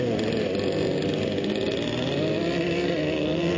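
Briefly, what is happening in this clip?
Several dirt bike engines idling and revving in blips at a motocross start line, several pitches rising and falling over one another.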